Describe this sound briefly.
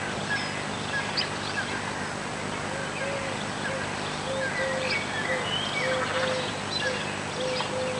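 Scattered short bird chirps and calls, picked up by the microphone inside a swift nest box, over a steady low electrical hum.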